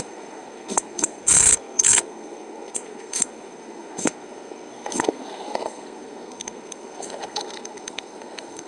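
Pygmy marmosets climbing over the camera and the plastic treat station: a run of sharp taps and knocks through the first half, with two louder brief scrapes about one and a half seconds in, then only faint ticks.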